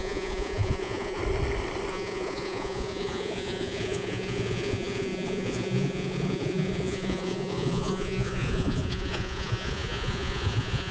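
A steady low motor hum, with wind noise on the microphone. The hum steps up in pitch about four and a half seconds in and eases off near the end.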